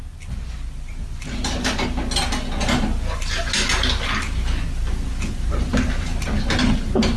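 Light mechanical clicking and clattering over a steady low hum, growing louder about a second in.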